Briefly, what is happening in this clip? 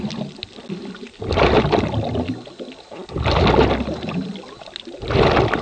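Scuba regulator breathing underwater.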